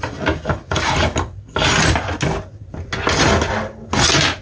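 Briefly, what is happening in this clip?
3D-printed plastic wing rib and its Fowler flap linkage handled and worked by hand: irregular clicks, knocks and rubbing as the plastic parts move against one another and against the countertop.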